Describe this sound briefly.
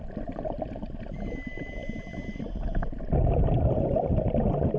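Scuba diver breathing through a regulator, heard underwater through the camera's housing.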